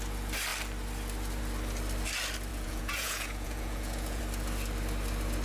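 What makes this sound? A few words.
shovel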